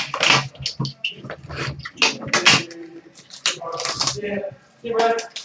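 Plastic wrapping on a box of trading cards crinkling and tearing in a series of short, irregular bursts as the box is opened and handled.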